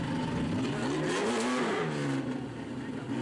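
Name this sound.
race car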